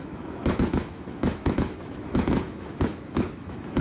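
Fireworks bursting overhead: a quick, irregular string of sharp bangs, about a dozen in four seconds, often two or three close together.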